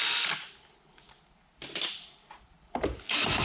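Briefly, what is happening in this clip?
Cordless drill-driver backing screws out of a plastic HVAC heater box housing.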